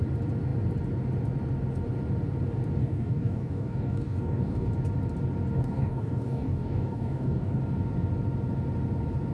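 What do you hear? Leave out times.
Airbus A319 cabin noise heard from a window seat over the wing during the landing approach with flaps extended: a steady roar of engines and airflow.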